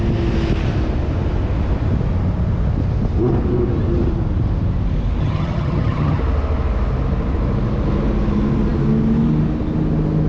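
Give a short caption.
Car driving on city streets: a steady low rumble of road and engine noise with wind on the microphone, and an engine hum that comes and goes.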